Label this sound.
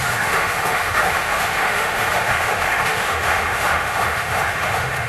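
applause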